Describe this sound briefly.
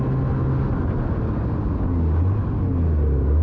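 Two-stroke snowmobile engine heard from the rider's seat while trail riding.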